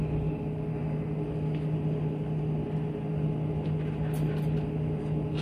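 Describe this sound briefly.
A kitchen knife slicing through soft sandwich bread onto a plastic cutting board, with faint scrapes and light taps, over a steady hum.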